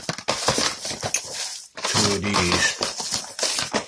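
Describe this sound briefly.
Rustling and crinkling of bubble wrap and plastic packing as a hand digs through a cardboard shipping box, full of irregular crackles and small taps.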